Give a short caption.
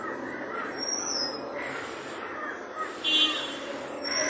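Birds calling outdoors.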